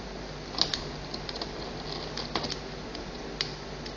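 Hand screwdriver tightening a small screw into a gear motor mount on a robot chassis: scattered light clicks and ticks, the sharpest about a second in and a small cluster a little later.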